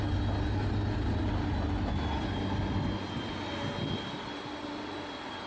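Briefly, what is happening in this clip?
Komatsu PC200 hydraulic excavator working as it digs and loads a dump truck.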